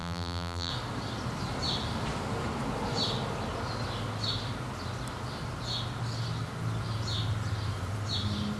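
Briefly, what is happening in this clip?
Honey bee swarm buzzing: a steady low hum of many bees flying around the clustered swarm.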